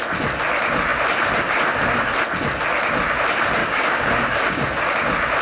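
Audience applauding steadily, fairly faint.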